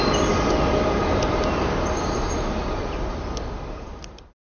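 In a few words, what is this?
ambience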